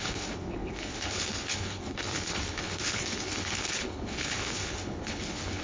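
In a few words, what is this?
sizzling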